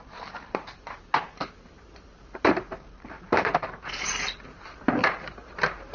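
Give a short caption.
Irregular sharp clicks and light knocks of thin wood-grain boards being snapped apart along knife-scored lines and set down on a table.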